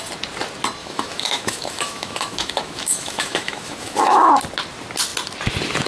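Scarlet macaw feeding from small bowls: scattered clicks and taps of beak and seeds against the bowls, with one short harsh call about three and a half seconds in.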